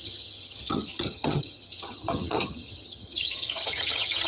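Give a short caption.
A few light clicks of a metal spoon against a steel pot.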